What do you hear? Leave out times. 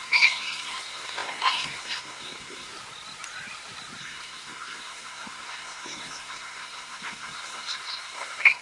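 African wild dogs giving their high-pitched twittering contact calls.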